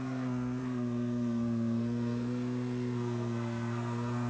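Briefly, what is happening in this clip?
Pickup truck engine held at high, steady revs.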